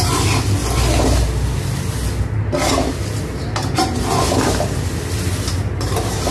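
Steel spoons stirring dry roasted poha chivda in a metal kadhai: steady scraping and rustling of the crisp mix, with a few sharper clinks of spoon against the pan.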